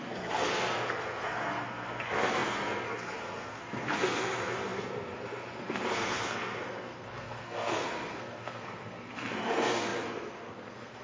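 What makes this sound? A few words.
water splashing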